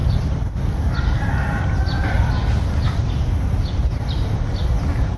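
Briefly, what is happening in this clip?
Chickens clucking in short, repeated calls.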